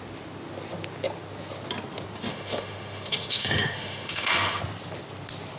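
Kitchen dishes, utensils and a small saucepan being handled on a worktop: a few scattered clinks and knocks, the loudest about three and a half and four and a half seconds in.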